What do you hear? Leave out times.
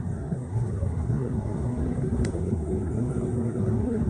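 Cabin noise of a Bombardier Q400 turboprop airliner on approach: the steady low drone of its Pratt & Whitney PW150A engines and six-bladed propellers, mixed with a rumble of rushing air.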